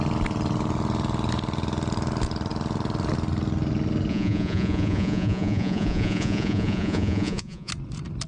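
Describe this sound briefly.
A small engine running steadily at an even pitch.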